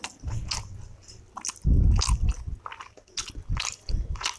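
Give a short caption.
Close-miked chewing of soft steamed momos dipped in chutney: quick wet mouth clicks and smacks come throughout.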